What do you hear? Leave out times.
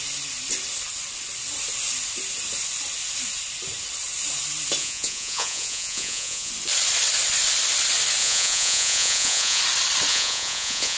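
Data shak (amaranth stalks) sizzling as they are stir-fried in an iron wok over a wood fire, with a metal spatula scraping and tapping against the pan.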